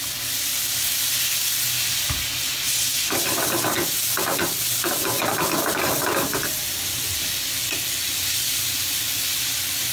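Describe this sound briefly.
Shrimp sizzling steadily in hot fat in a frying pan.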